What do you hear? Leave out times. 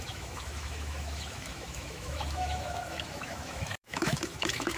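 Water trickling and splashing in plastic tubs as gourami fry are tipped from a hand net into a perforated plastic basket and the basket is lifted out, water draining through its holes.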